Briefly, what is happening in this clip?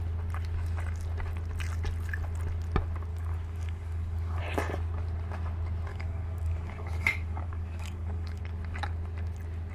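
Close-miked hand-eating of dal and rice: wet smacks and clicks of fingers mixing rice and dal on the plate, and chewing and biting in the mouth, with a few louder smacks scattered through. A steady low hum runs underneath.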